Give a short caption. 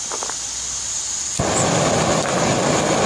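Small Robens Fire Midge canister gas stove on a Campingaz valve cartridge.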